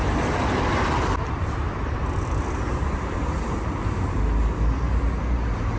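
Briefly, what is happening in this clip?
Road traffic in a town street: cars passing and engines running in a continuous rumble.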